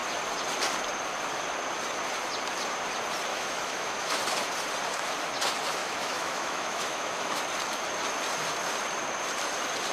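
Steady rush of a fast-flowing river, with a thin, steady high whine over it. A few short crisp rustles and snaps of a nylon tarp being unfolded and handled, the sharpest about four and five and a half seconds in.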